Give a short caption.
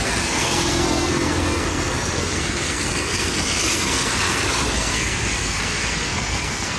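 Heavy rain falling, a steady dense hiss, with a low rumble underneath.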